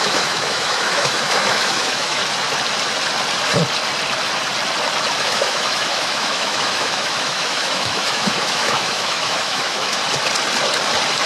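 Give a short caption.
Shallow, rocky creek rushing steadily over stones and a small cascade. Scattered small splashes come from a dog wading and pawing in the water.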